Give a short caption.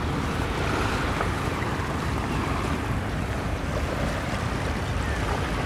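Steady wash of surf on the beach, with a low steady rumble underneath.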